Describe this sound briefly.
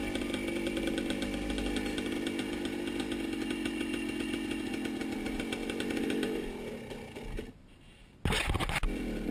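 Off-road vehicle engine revving up and down under load.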